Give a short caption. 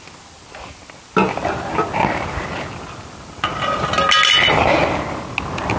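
Hard objects clinking and knocking as they are handled.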